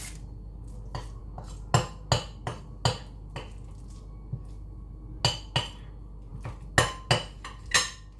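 A metal scoop knocking and scraping against a glass mixing bowl while meatball mixture is scooped out, giving sharp clinks in quick clusters of two to four.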